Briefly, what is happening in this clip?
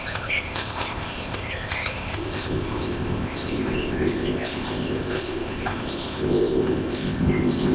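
Great spotted woodpecker young calling from the nest cavity.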